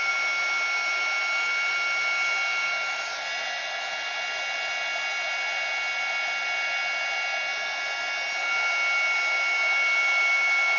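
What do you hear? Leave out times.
Small handheld heat gun running steadily, a fan blowing with a high whine, heating low-temperature solder on silver-plated rhinestone chain.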